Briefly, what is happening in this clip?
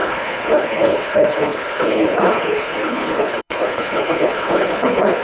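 Sewer inspection camera and its push cable being pulled back through a cast iron drain.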